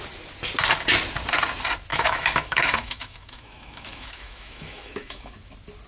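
The plastic fuel cap of a Senix four-stroke chainsaw being unscrewed and lifted off the tank: a quick run of clicks and scrapes over a couple of seconds, then fainter handling.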